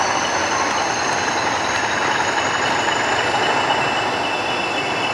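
Passenger train coaches rolling past on the rails with a steady running noise. A faint high whine rises slowly in pitch and then holds.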